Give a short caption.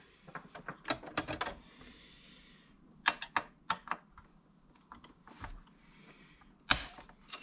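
A screwdriver turning screws out of a Dell 7010 desktop's steel case, with scattered sharp clicks, scrapes and rattles of metal parts being handled.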